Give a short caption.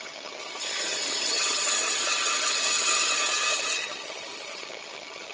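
Table saw starting up and running steadily.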